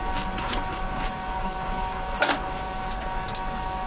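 Loose metal bicycle spokes clinking against each other as they are gathered up by hand, with a cluster of light metallic clicks in the first second or so, then a few separate clicks.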